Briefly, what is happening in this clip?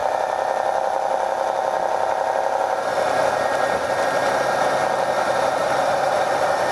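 Detroit Diesel Series 60 engine of an MCI D4500 coach bus, heard from inside the bus while it runs: a steady machine drone. The recording has been processed to cancel passengers' talk, which leaves the drone thin and oddly coloured, with little low rumble.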